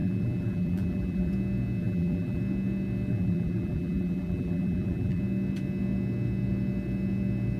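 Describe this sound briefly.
Fokker 70's Rolls-Royce Tay turbofans droning steadily in flight, heard inside the cabin next to the engine.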